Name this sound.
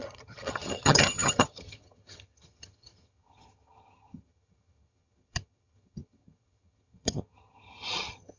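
metal tools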